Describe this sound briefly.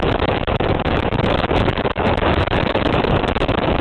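Riding noise on a moving motorcycle.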